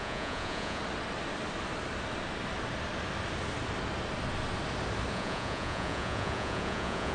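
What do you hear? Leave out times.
All Nippon Airways Boeing 787-9 Dreamliner's Rolls-Royce Trent 1000 jet engines at takeoff power.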